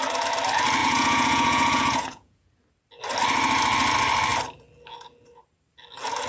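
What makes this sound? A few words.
sewing machine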